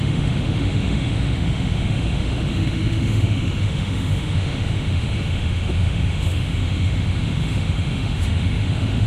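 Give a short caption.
Road noise inside a moving car.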